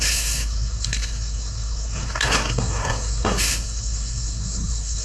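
Aerosol spray paint can hissing in short bursts, about four of them, as black paint is sprayed onto a steel excavator panel, with a few light clicks in between.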